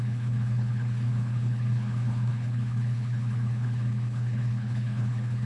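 A steady low hum with no change in pitch or level.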